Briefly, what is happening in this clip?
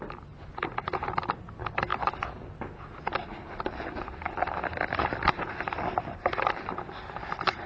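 Handling noise from a handheld camera: irregular rustling, scraping and small knocks as it rubs against a shirt and is moved about.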